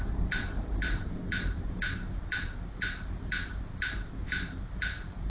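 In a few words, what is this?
metronome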